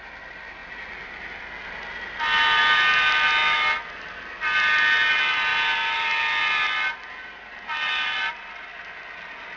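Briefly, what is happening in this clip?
An O-gauge MTH Premier GP38-2 model diesel locomotive's onboard sound system blows a multi-chime diesel horn in the grade-crossing pattern: two long blasts, a short one.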